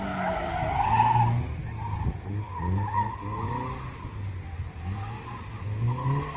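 Competition car's engine revving up and dropping back several times in short bursts of acceleration, with tyres squealing and scrubbing on the tarmac as the car is flung through tight turns.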